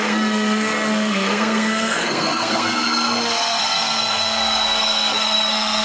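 Kress router spindle on a DIY CNC mill cutting aluminium with a three-flute 8 mm carbide end mill: a steady motor whine with the rougher ringing of the cut, which ends about two and a half to three and a half seconds in as the cutter leaves the part. The spindle keeps running after that, and a lower tone slides downward just after the cut ends.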